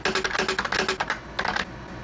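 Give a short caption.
Keyboard typing.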